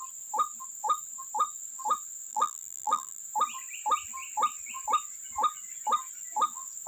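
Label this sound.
waterhen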